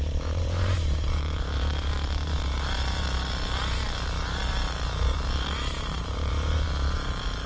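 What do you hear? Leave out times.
Dirt bike engine, heard close up from the bike being ridden, revving up and down again and again as the throttle is worked along a rough bush trail, over a steady low rumble.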